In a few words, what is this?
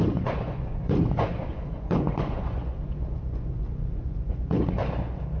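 bangs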